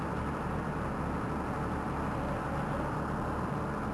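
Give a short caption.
Engine of the Alizé passenger shuttle boat idling while moored: a loud, steady low rumble that does not change.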